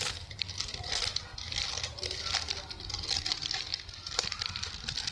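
Mirror cube being turned quickly by hand: a rapid, irregular run of plastic clicks and rattles as its layers turn while an F2L algorithm is carried out.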